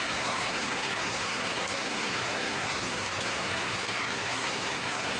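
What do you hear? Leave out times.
Steady rain falling, with many small scattered drop hits.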